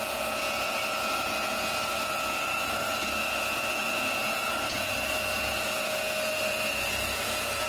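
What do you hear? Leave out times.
VICSONIC S7 cordless stick vacuum cleaner running steadily, its motor giving a high whine over the rush of air.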